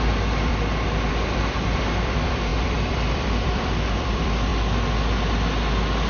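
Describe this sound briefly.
Fire engine's engine and pump running steadily, a low rumble with a steady whine.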